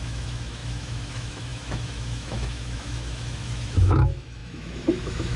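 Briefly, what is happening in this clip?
Steady frying sizzle from a tortilla on a hot cast-iron comal and a skillet of stew on a camp stove.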